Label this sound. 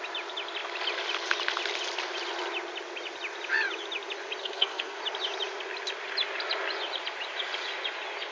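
bird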